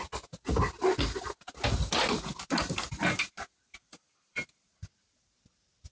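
Two German Shepherds play-fighting, with scuffling, panting and dog noises for about four seconds. After that there are only a few scattered short clicks and taps.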